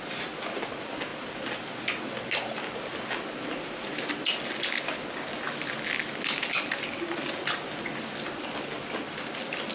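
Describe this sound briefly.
Close chewing and crunching of blanched baby octopus and blood cockles, with many irregular sharp crisp clicks and crunches. A few clinks of shells or utensils against the plate are mixed in. The octopus is very crunchy.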